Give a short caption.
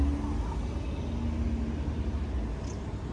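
Road traffic on a city street: cars running past with a steady low rumble.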